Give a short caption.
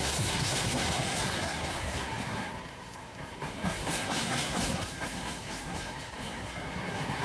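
Freight train of open gondola wagons rolling past close by: steel wheels clattering over the rail joints over a continuous rumble, the level dipping briefly now and then as the wagons go by.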